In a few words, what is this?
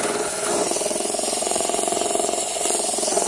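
lap grinder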